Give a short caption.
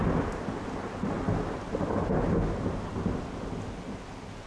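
Thunder.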